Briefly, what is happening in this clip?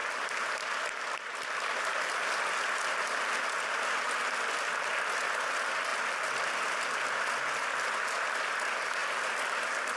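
Audience applauding.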